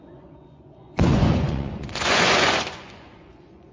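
An aerial firework shell bursts overhead with one sharp bang about a second in, fading away. About a second later comes a loud hissing rush of crackle from its glittering stars, which then dies down.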